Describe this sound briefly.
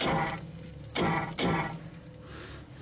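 Small sledgehammer striking the rusted steel front suspension arm and bolt of a Mercedes-Benz W211, about twenty sharp metallic blows that ring after each hit. The blows come in irregular runs of two to four.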